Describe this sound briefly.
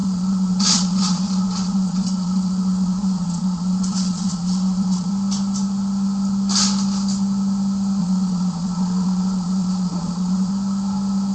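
Blacksmith's coal forge being lit under forced air: a steady low hum from the air blast runs throughout, with the fire crackling and a few sharp pops.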